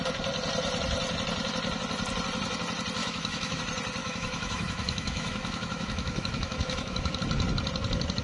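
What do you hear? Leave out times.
Engine of a two-wheel hand tractor running steadily while it works a flooded rice paddy.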